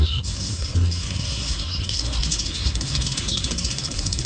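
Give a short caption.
A 1995 GT Force road bike's rear freewheel ticking rapidly as the bike coasts past.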